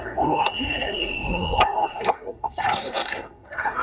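Metal spoon clinking and scraping against a cooking pot while a mix of onions, tomatoes, peppers and okra is stirred, with several sharp clinks.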